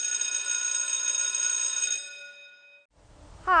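A bright, bell-like chime that sounds once at the start, rings steadily for about two seconds and then fades away. Near the end a woman's voice begins.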